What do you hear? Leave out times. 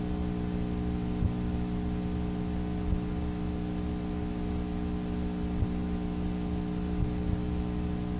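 Steady electrical mains hum from the sewer inspection camera system.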